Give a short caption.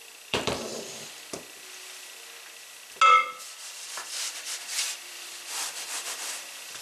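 Scattered clinks and scraping of metal cake pans and a batter bowl.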